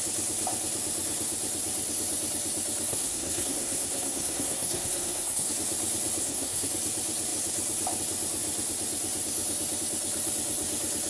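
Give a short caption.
Small electric motors of a wall-painting machine running steadily, with a constant whine over hiss.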